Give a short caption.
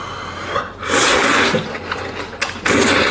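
A person slurping instant noodles.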